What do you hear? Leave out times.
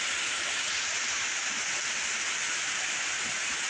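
Heavy rain pouring down steadily as a dense, even hiss.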